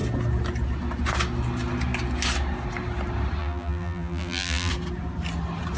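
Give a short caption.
Handling of an Exo Terra artificial jungle vine as it is pulled and stretched out.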